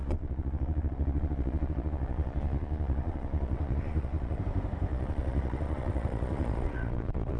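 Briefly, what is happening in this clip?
Kawasaki ER-5 parallel-twin motorcycle engine running steadily while riding in traffic, with small shifts in pitch as the throttle changes.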